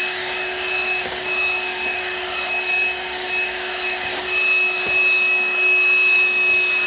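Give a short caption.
THISWORX 12-volt handheld car vacuum running steadily as its nozzle is worked over carpet, a steady high motor whine over the rush of air.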